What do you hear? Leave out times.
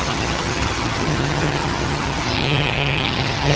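Heavy downpour: a steady hiss of rain falling on a flooded street and on running runoff water.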